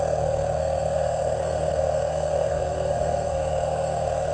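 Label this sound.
air compressor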